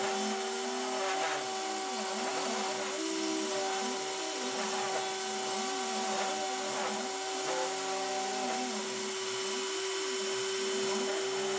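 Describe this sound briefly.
C-Beam CNC machine with a handheld rotary tool as its spindle, engraving cardboard: the rotary tool runs at a steady high hum while the axis motors sing in short pitches that rise and fall again and again as the carriage speeds up and slows down along the cut.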